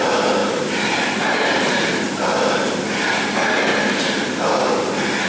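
A man breathing hard in quick, heavy breaths, a little under one a second, from the exertion of a set of kettlebell swings.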